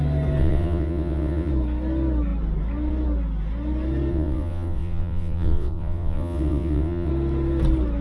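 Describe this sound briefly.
Small wheel loader's diesel engine running steadily, its pitch dipping and rising again several times as the machine turns and works.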